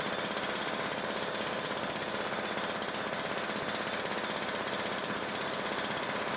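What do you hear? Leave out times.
Electric jackhammer hammering continuously into a concrete floor, breaking up the slab to get at the plumbing pipes beneath.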